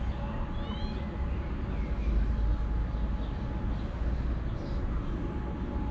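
Steady low rumble of road traffic, with a few short bird chirps about a second in.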